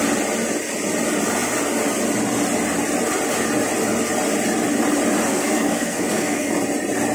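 Platinum PLT-SRMS150 mini maize sheller, driven by a 1.5 HP single-phase electric motor, running steadily with an even, unbroken mechanical noise.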